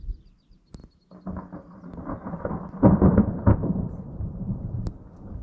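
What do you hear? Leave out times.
Thunder from a passing thunderstorm.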